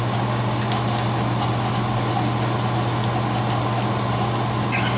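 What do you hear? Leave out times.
A steady low machine hum, unchanged throughout, with a few faint small ticks.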